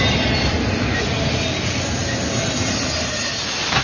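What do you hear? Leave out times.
Freight train of double-stack container well cars rolling past: a steady rumble of steel wheels on rail with high-pitched wheel squeal, and a few sharp clicks and clanks from the wheels and couplings.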